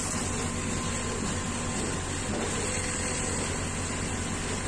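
Steady low mechanical hum over a constant hiss, from a motor running without pause.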